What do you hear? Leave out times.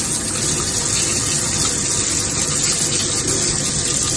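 Water from a tap running steadily into a stainless steel sink, with a few faint clicks along the way.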